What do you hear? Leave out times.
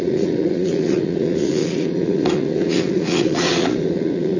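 Soft, irregular swishes of a brush stroking melted ghee across the surface of a rice pancake, about eight or nine strokes, over a steady low hum.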